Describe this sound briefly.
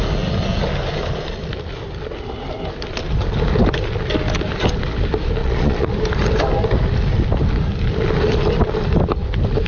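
Wind buffeting the microphone of a cyclocross bike being raced over rough ground, with frequent short knocks and rattles from the bike.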